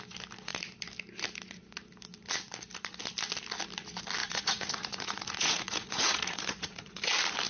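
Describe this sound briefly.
Foil wrapper of a Topps baseball card pack being torn open and crinkled by hand.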